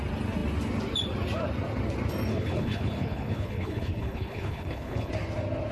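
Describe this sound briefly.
Motorcycle engine running as the bike rides away.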